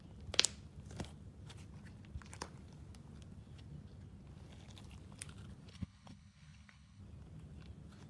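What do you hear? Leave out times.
Layered pink icing and clear slime being poked, folded and stretched by hand, making irregular sticky clicks and crackles.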